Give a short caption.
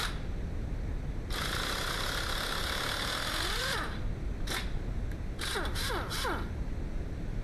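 Slide hammer on a hub puller bolted to the front wheel hub: sharp metal knocks in quick clusters of three to five.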